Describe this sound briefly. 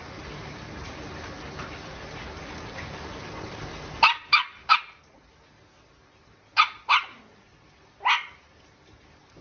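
Shih Tzu puppies barking in short sharp barks.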